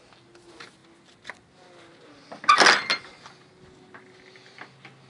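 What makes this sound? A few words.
door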